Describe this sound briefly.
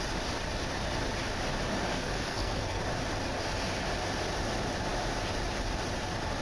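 Steady running noise heard inside a Sapporo Municipal Subway Namboku Line car, a rubber-tyred metro train under way.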